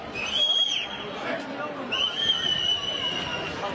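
Two long, high whistles over a steady babble of crowd voices: a short one about half a second in, then a longer one held for almost two seconds that sags slightly in pitch.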